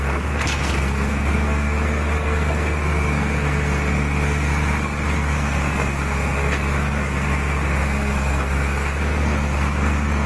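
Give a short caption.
Mitsubishi hydraulic excavator's diesel engine running steadily under working load, with the hydraulic pump's whine over it as the bucket digs mud out of a ditch.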